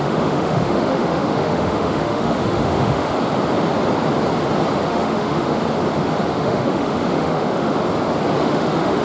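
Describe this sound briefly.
Steady, even rushing noise with no distinct calls, footsteps or other separate sounds standing out of it.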